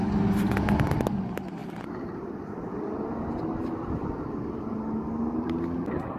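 Tracked armored personnel carrier driving on dirt: its engine runs with a steady drone, with a quick run of clanks in the first second or so. The engine note rises near the end.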